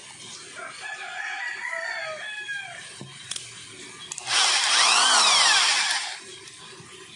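A rooster crowing once, loudly, about four and a half seconds in: one harsh call of nearly two seconds that rises and then falls in pitch. Before it come softer, shorter chicken calls.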